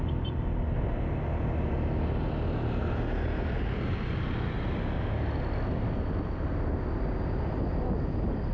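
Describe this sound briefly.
Steady road and engine noise from a moving vehicle under way, with a heavy low rumble.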